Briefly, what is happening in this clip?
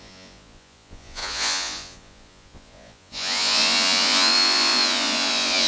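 Cordless drill driving 8x1 Robertson wood screws into a half-inch plywood box.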